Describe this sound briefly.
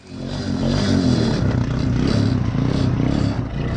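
ATV engine running close to the microphone, its pitch wavering.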